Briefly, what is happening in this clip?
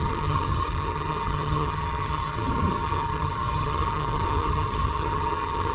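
Restored two-wheel bench grinder's electric motor running with a steady low hum and an even high whine; no grinding of the steel tool is heard.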